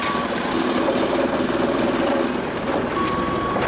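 Forklift engine running, with its reversing alarm beeping at the start and again near the end.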